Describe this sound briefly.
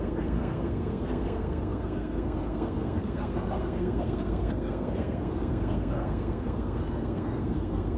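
Indistinct chatter from a waiting crowd over a steady low hum, unbroken throughout.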